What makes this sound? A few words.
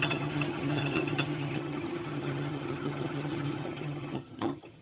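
metal lathe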